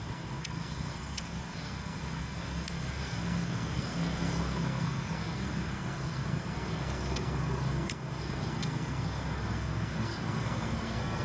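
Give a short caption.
Stuffed snails grilling in their shells on a grate over the fire: the filling bubbles and sizzles, with a few sharp single pops scattered through.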